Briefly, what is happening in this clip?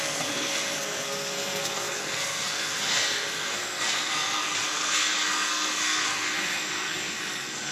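Steady drone of machinery running in a factory hall: a continuous noisy hum with faint steady low tones and no distinct strikes.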